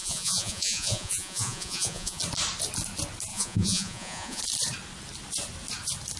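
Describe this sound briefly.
Fluffy borax-and-glue slime being pressed and kneaded by hand, giving off many small, irregular sticky crackles and pops.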